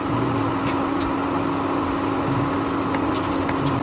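Kachoris frying gently in oil on low heat: a steady soft sizzle with a few faint pops, over a steady hum. The sound cuts out for a moment just after the start.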